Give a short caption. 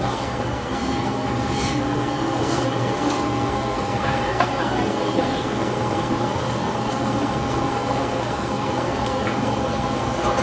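A steady machine hum with a constant high whine, under a few sharp clicks as a cleaver slices through crispy roast duck on a chopping board.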